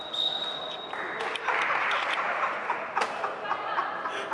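Indoor tchoukball game noise in a sports hall. A high steady tone ends a little after a second in, followed by about two seconds of players and spectators shouting and cheering, with scattered ball bounces and knocks.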